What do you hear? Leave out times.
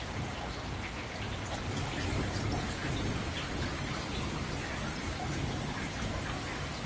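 Steady rain falling, with individual drops landing close by, over a low, swelling rumble.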